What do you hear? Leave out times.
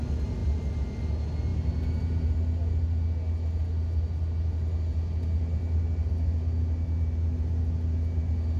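Jet airliner cabin noise on final approach with flaps extended: a steady low drone of engines and airflow.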